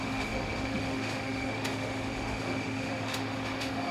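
Steady hum of a parked airliner with a high whine held on one pitch, and a few sharp clicks now and then.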